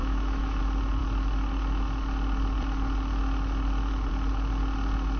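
Steady low electrical hum with a faint hiss, even and unbroken throughout, typical of mains hum picked up by a recording microphone.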